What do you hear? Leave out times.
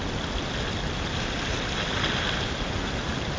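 Small waves lapping and trickling against breakwall rocks, a faint steady wash of water.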